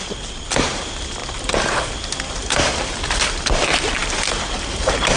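Chopping into a felled palm trunk to cut out the heart of palm: sharp woody strikes about once a second.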